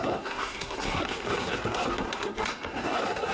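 Cardboard box and clear plastic blister tray being handled: a dense run of crinkling and scraping as the tray is slid out of the box.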